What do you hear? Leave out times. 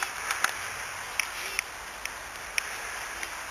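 Steady hiss of outdoor background noise.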